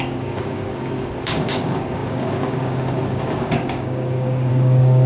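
Two sharp clicks from the cooker's controls as the hob is switched on, then a low steady hum that grows louder from about three and a half seconds in.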